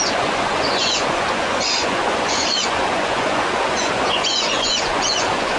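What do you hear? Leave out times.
Waterfall rushing steadily.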